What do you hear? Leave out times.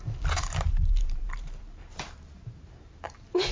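Samoyed dog biting and chewing a raw head of cabbage, close to the microphone.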